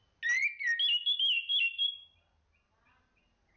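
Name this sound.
thrush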